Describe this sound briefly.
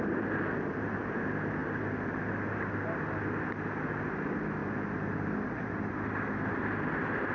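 An engine running steadily with a low hum.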